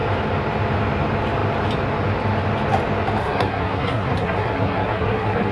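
Steady low hum of room noise, with a few faint clicks around the middle as a plastic straw taps inside a glass jar of banana shake.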